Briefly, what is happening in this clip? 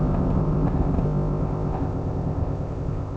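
Engine hum and road rumble heard on board a moving vehicle.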